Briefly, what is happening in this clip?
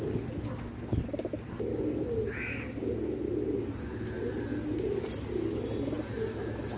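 Indian fantail pigeons cooing, with low coos overlapping one another without a break.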